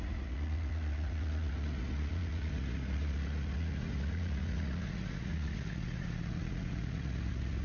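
2009 Suzuki GSX-R750's inline-four engine idling steadily just after starting. It keeps running smoothly with its Power Commander flashed back to the stock fuel map and fresh spark plugs and coils, after having barely stayed running before.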